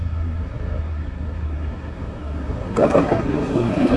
Sound effects > Vehicles
250617 172732 FR Tram passing by
Tram / short train passing by. (Take 2) Tramway passing from left to right, between Brimborion station and Musée de Sèvres station, on the T2 line, travelling through the western suburbs of Paris, France. In the background, traffic from the surrounding city. Recorded in June 2025 with a Zoom H5studio (built-in XY microphones). Fade in/out applied in Audacity.
ambience, atmosphere, city, field-recording, France, passing, public-transportation, rail, railway, Sevres, soundscape, suburban, town, traffic, train, tram, tramway, urban, wheels